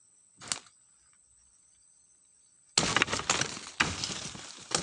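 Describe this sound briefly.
Leafy tree branches rustling and twigs cracking as they are pulled and snapped by hand.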